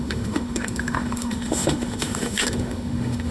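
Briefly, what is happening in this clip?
Close-up biting and chewing of brittle white slate stone, an ASMR mouth sound: a run of crisp crunches.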